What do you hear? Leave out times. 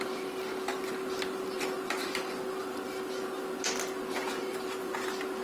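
Small clicks and plastic taps of hands working the pointer needles off a Mercedes A-Class W169 instrument cluster.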